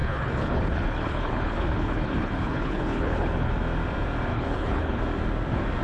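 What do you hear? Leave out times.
Honda ADV150 scooter's single-cylinder engine running under way, its pitch drifting up and down, over steady wind noise on the microphone.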